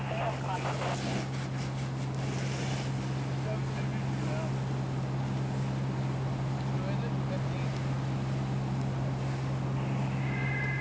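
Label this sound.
fire engine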